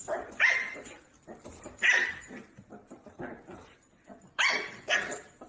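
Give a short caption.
A dog barking in short, sharp barks that come two to four at a time, in repeated bunches.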